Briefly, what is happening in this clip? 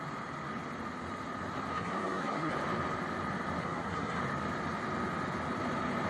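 Bajaj Pulsar NS200 motorcycle riding at cruising speed, its single-cylinder engine running steadily under road and wind noise.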